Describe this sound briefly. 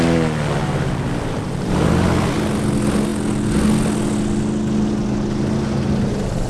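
Airboat's engine and big air propeller running as it passes.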